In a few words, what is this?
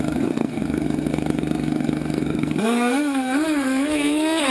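motorcycle engine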